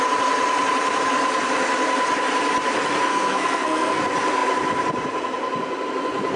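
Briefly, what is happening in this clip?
Quick Wood RO1100 brush sanding machine switched on and running with no workpiece.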